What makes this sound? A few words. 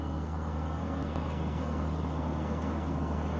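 tractor engine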